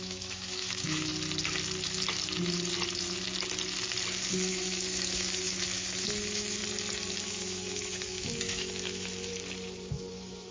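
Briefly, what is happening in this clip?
Food sizzling in hot oil in a frying pan as it is stirred.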